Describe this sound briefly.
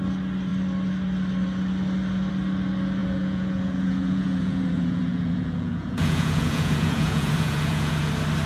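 John Deere 7750 self-propelled forage harvester and the tractor beside it running steadily under load while chopping maize, a continuous engine drone.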